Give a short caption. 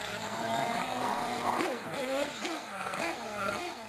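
Nitro engines of 1/8-scale R/C buggies (a Hot Bodies D8 and an Associated RC8) revving up and down as they drive the track, the pitch rising and falling again and again, with more than one engine heard at once at times.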